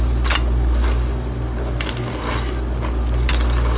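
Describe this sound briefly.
A spatula working sticky marshmallow-and-rice-cereal mixture out of a pot into a wax-paper-lined baking dish: a few scattered soft clicks and knocks, over a steady low hum.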